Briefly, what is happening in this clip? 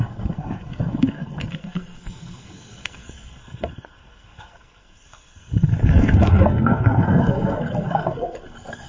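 Scuba regulator exhaust releasing bursts of exhaled bubbles, heard underwater.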